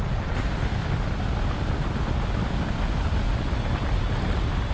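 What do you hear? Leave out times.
Steady wind rumble on a roof-mounted action camera's microphone as the car drives, mixed with road noise, heaviest in the low end.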